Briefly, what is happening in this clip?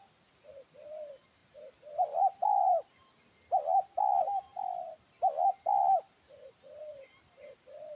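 Spotted dove cooing over and over in phrases of several throaty coos, with softer, shorter coos in the gaps between phrases.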